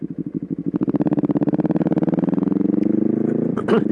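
Motorcycle engine running as the bike is ridden along: a low, even beat that grows louder about a second in, its pitch climbing a little, then holds steady until a brief dip near the end.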